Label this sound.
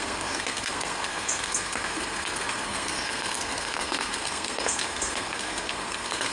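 campfire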